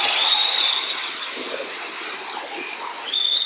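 Large audience applauding and cheering in a speech hall, dying down gradually.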